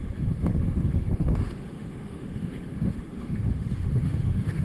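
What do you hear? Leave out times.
Wind rumbling on the microphone over the rush of river rapids, with a few short splashes of paddle strokes.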